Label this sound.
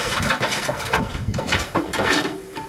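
shovel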